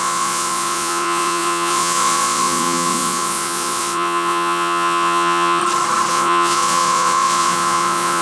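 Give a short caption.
Sandpaper held by hand against a wooden hollow form spinning on a lathe, giving a steady rubbing hiss over the lathe's steady hum. The hiss dips briefly now and then as the paper is shifted on the wood.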